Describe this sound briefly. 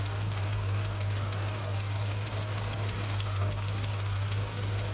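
1971 Cadillac Eldorado's 500-cubic-inch V8 idling steadily, heard close up at the open engine bay, with an even low drone.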